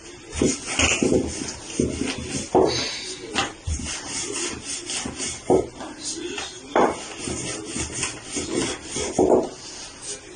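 Wooden rolling pin rolling out dough on a floured countertop: a soft rubbing, rolling sound broken by irregular sharp knocks of wood on the counter. The dough is being rolled thin for khinkali wrappers.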